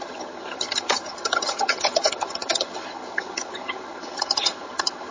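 Computer keyboard typing in quick irregular bursts of key clicks, with one louder click about half a second in.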